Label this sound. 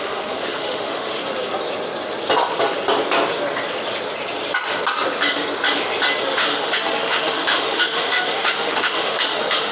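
wok spatula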